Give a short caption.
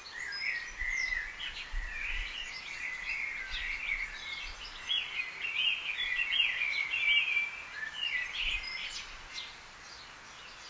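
Garden birds chirping and twittering, many short calls overlapping.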